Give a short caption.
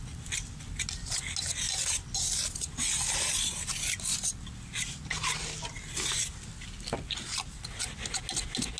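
Hand tools and a metal pattern scraping and rubbing against a packed sand casting mould, with scattered clicks and taps.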